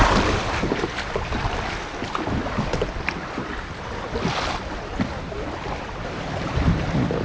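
Small waves sloshing and lapping against a plastic kayak's hull, with wind buffeting the microphone and a few light knocks.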